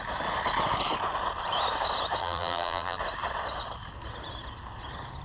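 Electric Tamiya RC car with a brushed motor running on loose sand: a high motor-and-gear whine that rises and falls with the throttle, over a steady hiss of tyres on the dirt.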